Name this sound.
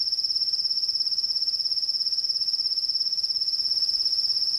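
cricket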